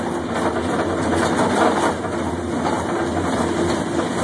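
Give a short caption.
Steady machinery noise of an overhead crane in a steel mill, heard from inside the crane cab: a continuous hum and rumble that keeps an even level throughout.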